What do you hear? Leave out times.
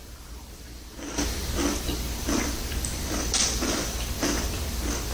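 A person chewing a mouthful of crunchy ring cereal in milk.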